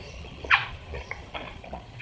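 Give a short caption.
A person chewing a mouthful of crunchy young mango rujak close to the microphone: irregular wet crunches and mouth clicks.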